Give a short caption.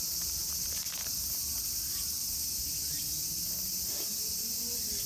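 A colourpoint stray cat meowing.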